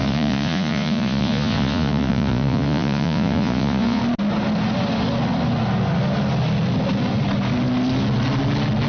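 A pack of banger-racing saloon cars running hard around a short oval, several engines overlapping, their pitches rising and falling as drivers accelerate and lift for the bends. Very loud throughout, with a momentary break about halfway through.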